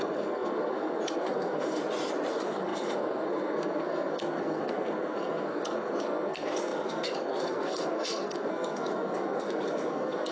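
Hotpot broth bubbling steadily in an electric hotpot pan, with scattered light clicks of chopsticks against a glass bowl and chewing while eating.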